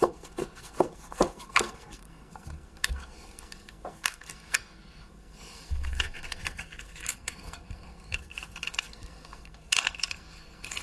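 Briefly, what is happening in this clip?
Irregular small clicks and taps of plastic and metal as a wired alarm motion sensor is unscrewed and pried off its bracket with a screwdriver and pliers.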